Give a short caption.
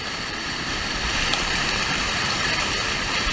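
Small river waterfall pouring over rock: a steady, loud rush of falling water.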